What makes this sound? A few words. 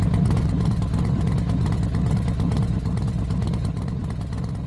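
motorcycle engine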